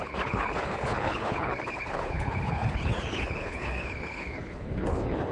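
Strong wind buffeting the microphone with a steady, uneven rumble. A thin, wavering high whistle runs through it and stops about four and a half seconds in.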